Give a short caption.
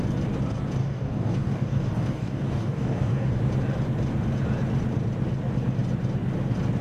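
Steady low hum of a ferry's engines and onboard machinery, heard from inside a passenger lounge.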